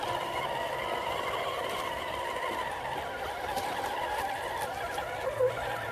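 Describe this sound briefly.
RC scale crawler's electric motor and gears whining as the truck crawls over roots, the pitch rising and falling with the throttle.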